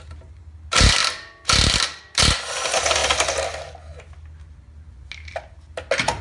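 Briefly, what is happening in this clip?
Cordless Makita impact wrench hammering a truck wheel's lug nuts loose, in a series of short bursts, several of them in quick succession.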